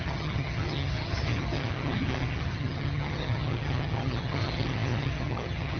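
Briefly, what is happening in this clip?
Forest stream flowing fast over rocks: a steady rush of running water.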